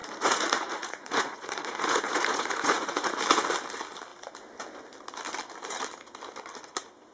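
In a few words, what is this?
plastic bag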